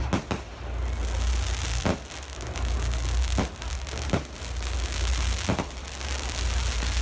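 Aerial fireworks shells bursting, about seven sharp bangs at uneven intervals, with a crackling hiss between them from about one and a half seconds in. A steady low rumble runs underneath.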